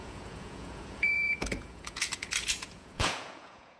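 Shot timer beeps once, about a second in. A few clicks of the pistol being picked up follow, then a single pistol shot near the end, just about two seconds after the beep.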